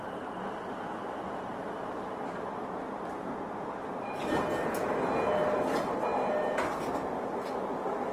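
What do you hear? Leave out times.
Sotetsu 11000 series electric train with Mitsubishi IGBT-VVVF inverter drive, heard from inside as it slows to a stop, the inverter whine fading.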